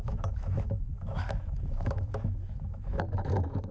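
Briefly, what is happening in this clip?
A person running through dry grass and brush with an airsoft rifle: quick footfalls, rustling and gear jostling close to the microphone over a heavy low rumble.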